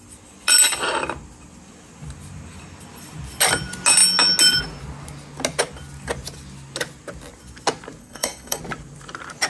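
Metal parts of an old GM starter motor being handled and fitted together on the bench: a short scrape about half a second in, then a cluster of clinks and knocks, some ringing briefly, around three and a half seconds in, followed by scattered lighter taps.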